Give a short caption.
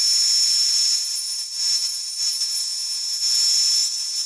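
Record Power bandsaw running and cutting an oak spoon blank: a steady high blade hiss that swells and eases as the wood is fed.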